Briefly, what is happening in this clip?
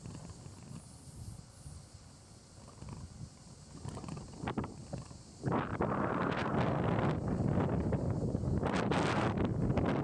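Wind buffeting the microphone during an outdoor walk.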